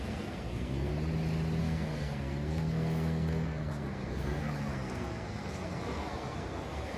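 An engine hum passes by between about a half and five and a half seconds in, its pitch rising slightly and then falling as it fades. Underneath is a steady wash of surf and wind.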